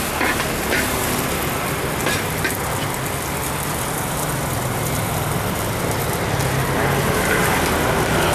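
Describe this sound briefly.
Bánh xèo frying in hot oil in large steel woks over open fire: a steady, loud sizzle with shrimp and pork in the oil.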